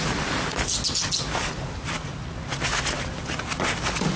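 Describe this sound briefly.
Irregular scuffs and rustles of a goat's hooves shifting on the back of a person's jacket.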